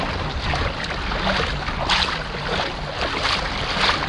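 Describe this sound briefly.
Wind rumbling and buffeting the microphone, with water splashing and lapping around a kayak on the sea.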